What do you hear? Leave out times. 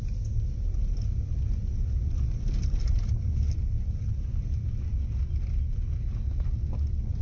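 Car cabin noise while driving slowly over a rough, wet forest road.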